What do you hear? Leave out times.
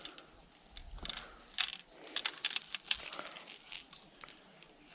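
Insects keep up a steady, high-pitched drone, while short clicks and knocks of handling come and go over it.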